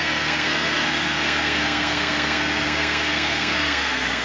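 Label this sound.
car engine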